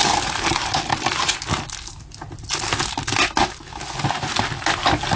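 Clear plastic packaging wrap being crinkled and torn in the hands, with a scatter of sharp crackles. The loudest crackles come a little under three and a half seconds in.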